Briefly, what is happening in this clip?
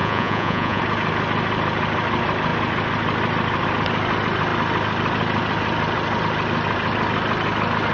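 Car engine idling steadily throughout.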